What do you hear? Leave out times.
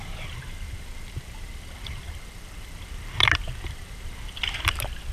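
Sea water sloshing and splashing close to the camera at a boat's stern.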